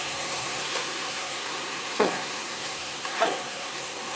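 Chopped onion and garlic sizzling steadily in a hot frying pan, with a splash of white wine just added. Two brief sharp sounds stand out, about a second apart, a little after halfway.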